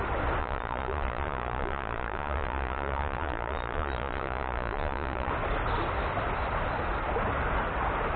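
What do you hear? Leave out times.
A small river running, a steady rushing hiss of water over a shallow riffle.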